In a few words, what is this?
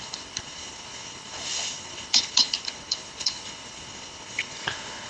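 computer keyboard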